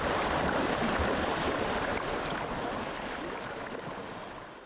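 River water running, a steady rushing that fades away over the last couple of seconds.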